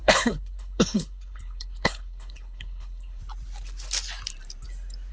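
A person coughing three times in quick succession, then a sharp hissing breath drawn through the teeth about three and a half seconds in. These are reactions to the chili heat of a very spicy rujak sauce.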